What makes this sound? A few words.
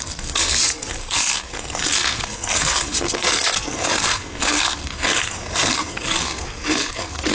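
chewing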